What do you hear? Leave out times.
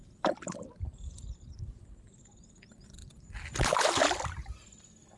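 Catfish being released into shallow pond water, splashing.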